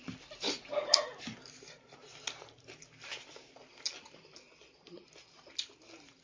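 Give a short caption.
Close-up eating sounds of two people eating rice and meat with their hands: chewing, lip-smacking and fingers working food on a steel plate, heard as many small sharp clicks.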